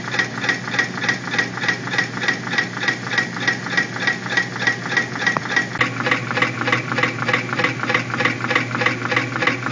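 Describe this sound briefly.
MM-5 low-temperature-difference Stirling engine running on a mug of hot water, its crank and connecting-rod linkage ticking quietly in a steady, even rhythm.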